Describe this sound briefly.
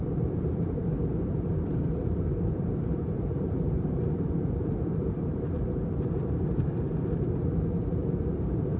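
Steady cabin noise inside an Airbus A321 airliner in flight on descent: a low rush of airflow and engine drone.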